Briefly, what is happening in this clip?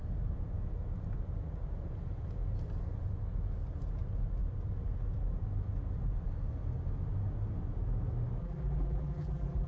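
Steady low rumble of driving noise, engine and tyres on the road, heard from inside a van's cabin while it cruises along.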